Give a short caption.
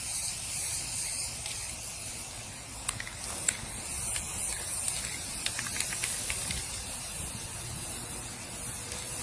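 Aerosol can of Rust-Oleum metallic gold spray paint hissing steadily as it sprays.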